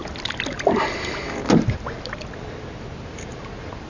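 A small muskellunge being let go into the lake by hand: a few soft knocks and water sounds, then one sharp splash just under two seconds in as it goes into the water.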